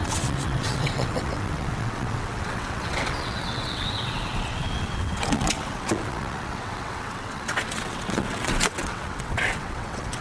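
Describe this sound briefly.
Scattered clicks and knocks of a BMW sedan's door being unlocked and opened, over a steady low rumble.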